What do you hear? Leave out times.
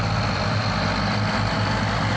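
Diesel tractor engines running hard under heavy load as they strain to pull a loaded sugarcane trolley out of the mud. A steady high whine sits above the engine noise.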